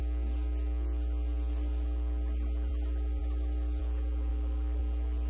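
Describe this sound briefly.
Steady electrical mains hum, with a series of higher steady tones above it, unchanging throughout.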